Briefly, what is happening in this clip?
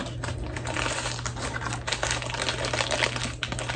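Small clear plastic bag crinkling and rustling in the hands as it is handled and opened, a run of many small irregular crackles.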